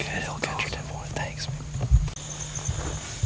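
A man whispering, too softly for words to be made out, with one dull bump about halfway through. A faint, steady high tone comes in just after the bump.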